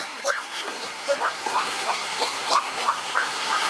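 Waterfall water splashing and rushing around hands working in a rock pool, with a run of short chirping calls from an animal over it, each rising then falling in pitch, about three a second.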